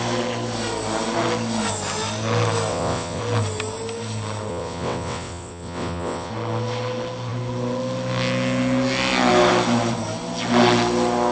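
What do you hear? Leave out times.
Align T-Rex 450 SE electric RC helicopter in flight: the Scorpion brushless motor and Edge main rotor blades whine and whir, their pitch rising and falling as it manoeuvres.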